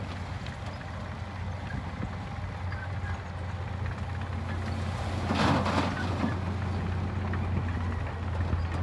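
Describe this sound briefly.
Dump truck's diesel engine running steadily as it powers the hydraulic hoist tipping the bed, while a load of rock and dirt slides out of the tailgate.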